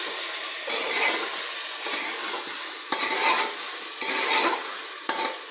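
Potatoes and spice masala frying in oil in a pressure cooker, a steady sizzle, while a steel spatula stirs and scrapes against the pot in strokes about once a second. The oil has separated from the masala, the sign that it is well fried.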